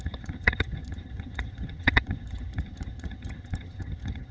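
Camera mount on a running dog, picking up its paws hitting the ground in quick, uneven strides. Under them is a steady low rumble, with many sharp clicks and knocks from the camera and harness being jolted.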